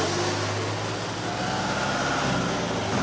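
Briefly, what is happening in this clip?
Vehicle sirens wailing, their pitch sweeping slowly up and down.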